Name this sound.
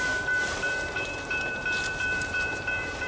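crossing bell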